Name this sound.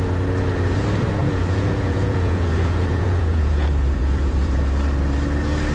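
snowmobile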